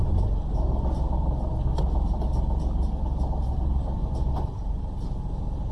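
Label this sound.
boat engine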